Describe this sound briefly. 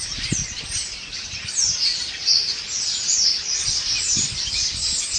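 Many small birds chirping and singing, a dense run of short, high calls throughout.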